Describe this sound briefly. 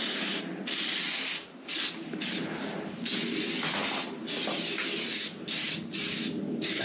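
Aerosol can of Rust Check flat black paint hissing in on-and-off bursts, putting a light first coat onto bare steel.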